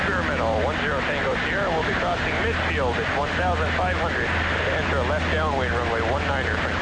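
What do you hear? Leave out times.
Cessna 152's four-cylinder Lycoming engine and propeller droning steadily in cruise flight, heard from inside the cabin.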